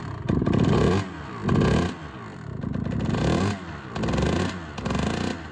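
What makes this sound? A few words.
dirt bike engine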